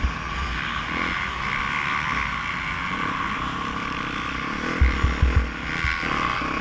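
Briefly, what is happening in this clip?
Yamaha YZ250F four-stroke single-cylinder motocross engine heard onboard, revving up and down as the bike is ridden around the dirt track.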